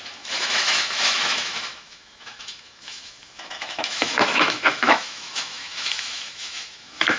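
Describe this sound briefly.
Hard plastic baby-walker parts being handled: rustling and scraping.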